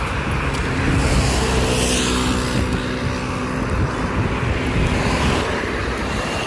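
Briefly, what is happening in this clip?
Road traffic.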